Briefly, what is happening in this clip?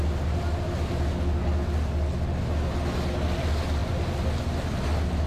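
Venetian public ferry (ACTV vaporetto) engine running at a steady cruising drone, heard from aboard the boat: a constant deep rumble with a faint steady hum above it.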